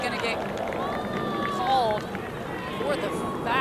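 Voices calling out across an open soccer pitch in several short shouts, over steady crowd and field noise.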